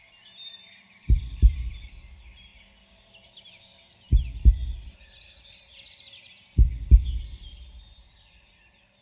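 A deep, heartbeat-like double thud (lub-dub) sounds three times, about every three seconds, over woodland birdsong full of quick chirps. The birdsong fades away near the end.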